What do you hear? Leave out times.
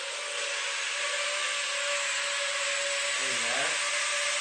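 DJI Avata fitted with the Axis Flying 3.5-inch kit, its brushless motors and three-bladed props spinning at a steady speed with an even whine and rush of air.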